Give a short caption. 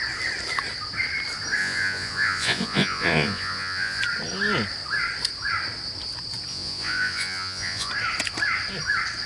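Forest ambience.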